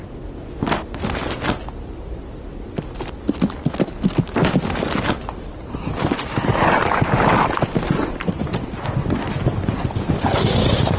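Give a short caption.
Bull snorting with clopping hoof knocks.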